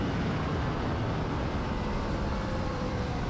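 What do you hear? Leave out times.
2021 Yamaha R1's crossplane inline-four, through an Akrapovic full titanium exhaust with a dB killer, at track speed: its pitch climbs and drops back several times as it accelerates and shifts, with steadier stretches between. Loud wind rush on the microphone runs under it.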